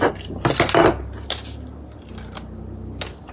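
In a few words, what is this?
scratching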